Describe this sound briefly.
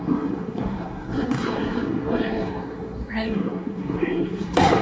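Soft tennis rackets striking the hollow rubber ball in a rally.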